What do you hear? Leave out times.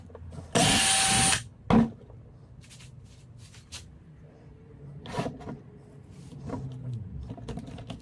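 Clicks, taps and knocks of small metal and plastic parts being handled and fitted together: a flap disc, its nut and a plastic drill attachment.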